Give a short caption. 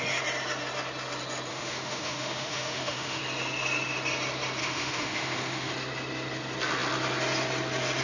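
Bandsaw running with a steady motor hum while its blade cuts a thick wooden board along a curve, a continuous hiss of the blade through the wood.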